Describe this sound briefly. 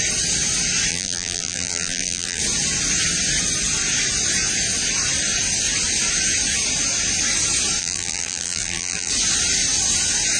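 A steady rushing hiss with a thin high whine over it.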